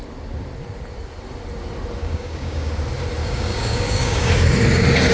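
A passing road vehicle, its low rumble and tyre hiss growing steadily louder as it approaches and peaking near the end.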